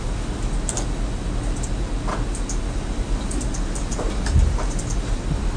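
Light clicks from a computer mouse and its scroll wheel, a few at a time in small scattered clusters, over a steady low background hum.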